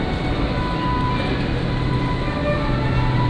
烏崁里, Magong City - In the temple
In the temple, Small village, Traffic Sound
Penghu County, Magong City